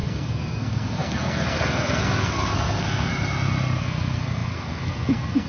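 Motor vehicle engine and road noise running steadily, growing louder around the middle and easing again, as a vehicle passes.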